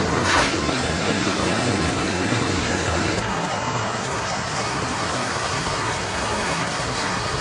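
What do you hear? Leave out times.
Steady rush of river water running over shallow rapids and rock ledges.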